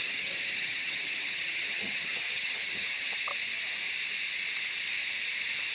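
Steady, high-pitched drone of a rainforest insect chorus, unchanging in level, with faint scattered low sounds beneath it.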